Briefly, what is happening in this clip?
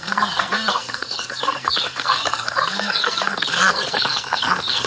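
A flock of Muscovy ducks and geese feeding together on rice: a dense, continuous chatter of rapid pecking and soft clucking calls.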